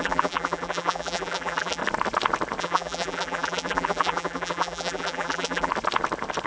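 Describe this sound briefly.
Water at a rolling boil: a steady, dense bubbling that never breaks.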